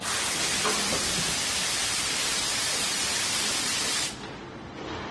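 Compressed-air blow-off at an open injection mould, the air blast that frees the moulded polypropylene stool from the mould: a loud, steady hiss that starts about a quarter second in and cuts off suddenly about four seconds later.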